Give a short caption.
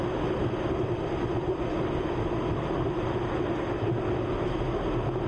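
Motorcycle riding at a steady cruise: the engine runs evenly under wind noise over the microphone, with no change in pace.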